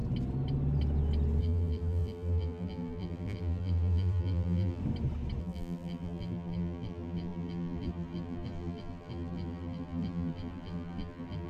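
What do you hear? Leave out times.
Loud, even road and wind rush from a car moving at speed.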